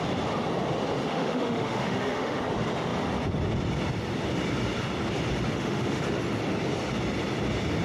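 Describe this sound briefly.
Freight train wagons passing close by.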